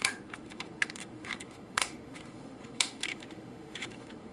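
Sharp plastic clicks and taps from a BMP21 PLUS label printer cartridge being handled and pressed in the fingers: a quick cluster of clicks at the start, then single clicks about once a second.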